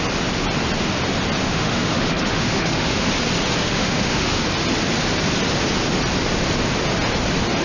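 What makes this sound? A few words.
wind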